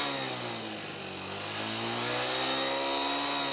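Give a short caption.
Motorcycle engine running and being revved up and down while its exhaust inflates a balloon fitted over the silencer.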